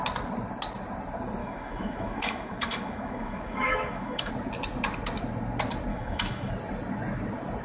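Keystrokes on a computer keyboard: slow, uneven typing, about a dozen separate key clicks.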